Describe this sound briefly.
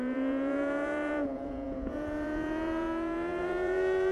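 2004 Honda CBR600RR's inline-four engine, catless, through a LeoVince slip-on muffler, pulling under throttle while riding.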